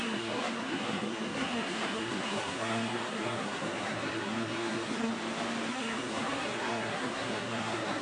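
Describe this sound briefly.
New York City Subway train of stainless-steel cars running along the platform, a loud steady rumble of wheels on rail and car bodies, with an unchanging hum underneath.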